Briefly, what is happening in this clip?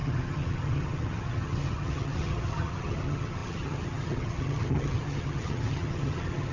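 Steady electrical hum of aquarium equipment, such as an air pump or filter, over a hiss of rising air bubbles.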